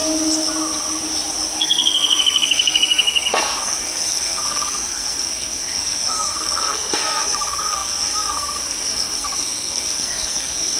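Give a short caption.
Steady high-pitched insect buzzing with scattered bird calls.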